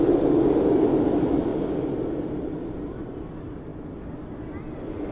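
A steel roller coaster train running along its track, a rumbling roar of wheels that is loudest at first, fades in the middle and builds again toward the end. A faint rising whine comes in near the end.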